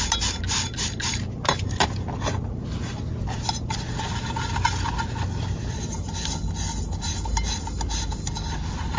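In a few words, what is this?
handling noise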